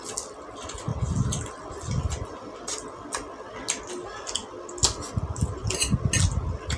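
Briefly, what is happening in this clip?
Close-up eating sounds: steady chewing of fried noodles, with frequent wet mouth clicks and smacks and metal fork and spoon clinking and scraping on a ceramic plate.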